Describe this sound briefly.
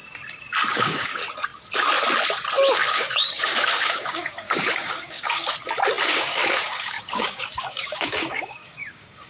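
A hooked giant snakehead (toman) thrashing at the water's surface as it is played in on a rod, in repeated bursts of splashing and sloshing with quieter pauses between.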